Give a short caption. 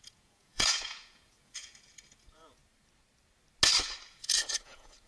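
Semi-automatic pistol firing single shots at an uneven pace, about ten in all, each a sharp crack with a short echo; the last four come closer together.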